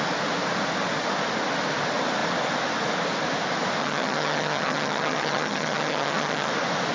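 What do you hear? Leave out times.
River rapids: fast, high water pouring over and between boulders, a steady rushing noise that never breaks or changes.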